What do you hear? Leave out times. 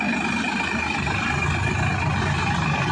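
Sonalika 740 DI III tractor's diesel engine running as it pulls a loaded trolley past close by.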